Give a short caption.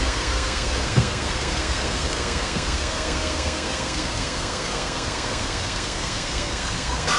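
Steady rush of falling water from an artificial rock waterfall and its stream.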